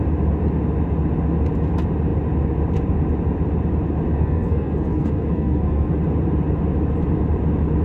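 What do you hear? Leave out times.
Steady cabin noise inside an Airbus A319-112 airliner in flight: the even low rumble of its CFM56 turbofan engines and the airflow over the fuselage, heard from a window seat over the wing, with a faint steady hum above it.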